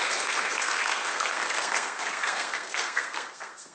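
Audience applauding at the end of a lecture, the clapping thinning out and dying away over the last second or so.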